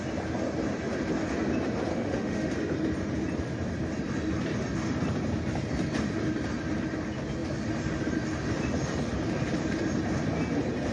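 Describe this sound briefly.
Freight cars of a mixed freight train (boxcars, tank cars, covered hoppers) rolling past, their steel wheels on the rails making a steady rumble.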